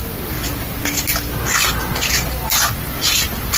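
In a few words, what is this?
flashlight cap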